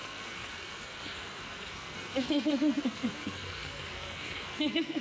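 A steady hissing noise, with a person's voice coming in briefly about halfway through and again near the end.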